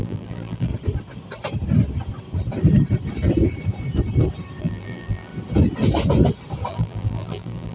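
Express passenger train running along the track, heard from inside a coach at the window, an uneven rumble that swells and fades every second or so.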